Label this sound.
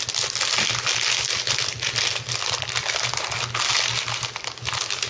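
plastic bag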